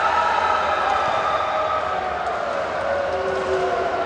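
Long, drawn-out shouted calls from several voices in a large sports hall, overlapping and slowly sliding in pitch.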